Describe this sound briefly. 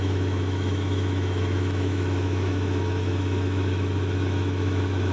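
Truck-mounted borewell drilling rig running steadily, its diesel engine giving a constant low hum.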